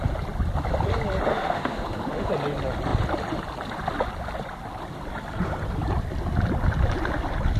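Low, steady outdoor background rumble with faint distant voices; no distinct splashing stands out.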